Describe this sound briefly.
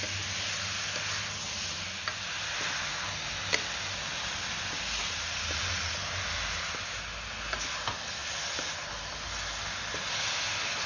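Banana pieces sizzling as they fry in a non-stick wok while a wooden spatula stirs and scrapes them.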